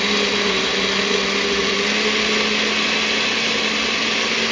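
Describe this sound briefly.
Countertop blender running at full speed, grinding a thick chile sauce.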